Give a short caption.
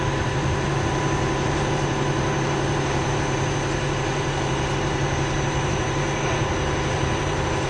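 Steady, unchanging drone of a large engine running at a constant speed, with several fixed tones through it.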